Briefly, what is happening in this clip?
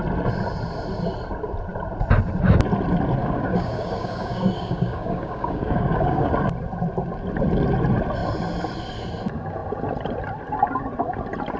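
Scuba diver breathing through a regulator underwater: a hissing inhale.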